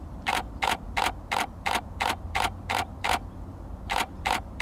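Camera shutter firing in a rapid continuous burst, about three frames a second: nine shots, a short pause, then three more.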